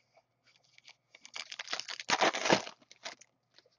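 A hockey-card pack wrapper being torn open and crinkled by hand: a run of crackling rustle that is loudest from about a second and a half to three seconds in, with a few small clicks and rustles around it.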